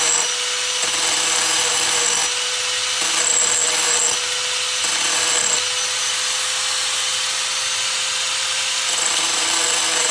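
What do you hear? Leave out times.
Small handheld rotary grinder running steadily with a constant motor whine.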